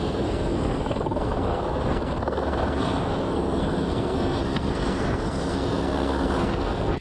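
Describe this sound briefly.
Airbus H125 helicopter hovering overhead, heard from a camera on the long-line hook beneath it: a loud, steady rotor and engine sound with rotor-wash wind buffeting the microphone.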